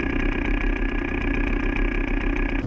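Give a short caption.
Off-road motorcycle engine revving up and down, its pitch repeatedly rising and falling as the throttle opens and closes.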